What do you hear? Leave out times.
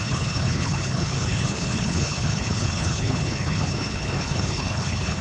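Steady outdoor background noise: a low rumble with a thin, steady high-pitched drone over it, unchanging throughout.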